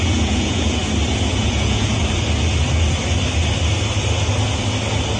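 Steady mechanical drone of running machinery: a low hum with a constant hiss over it.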